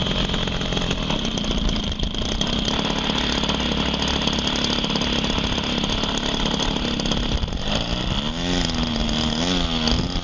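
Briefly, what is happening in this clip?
Radio-control model aircraft engine being run up on the ground over a steady rushing noise.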